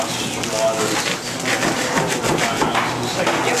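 Several people talking indistinctly over short scratching strokes of a hand tool cutting through foam insulation board.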